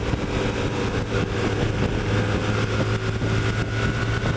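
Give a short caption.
Hyosung GT125R's 125cc V-twin engine running under way at a steady cruise, its pitch drifting gently with the throttle. It is heard from a helmet-mounted camera, under a constant rush of wind and road noise.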